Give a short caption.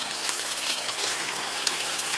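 Food sizzling in hot oil: a steady crackling hiss with scattered louder pops.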